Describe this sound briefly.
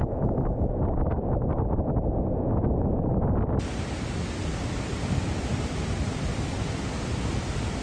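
Iguazú Falls waterfall roaring: a loud, even rush of falling water and spray from low to high pitches.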